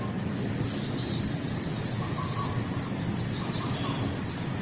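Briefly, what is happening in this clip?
Small birds chirping and calling on and off, over a steady low hum.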